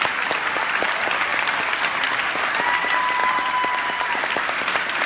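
Audience applauding steadily after a speech. About three seconds in, a single high held note, a whoop or whistle from someone in the crowd, rises over the clapping for about a second and a half.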